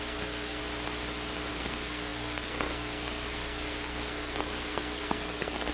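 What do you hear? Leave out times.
Steady hiss with a low electrical hum, the background noise of an old film soundtrack.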